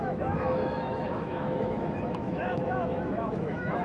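Indistinct, overlapping shouts and calls of soccer players and sideline spectators during live play, over a steady hum.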